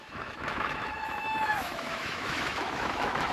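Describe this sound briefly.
Running noise of an Indian Railways express train heard from its open coach door: a steady rush of wind on the microphone with wheels clattering irregularly over the track.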